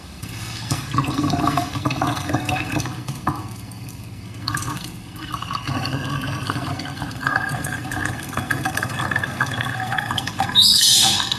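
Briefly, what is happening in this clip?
Water trickling and dripping.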